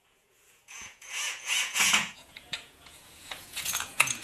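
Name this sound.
handling noise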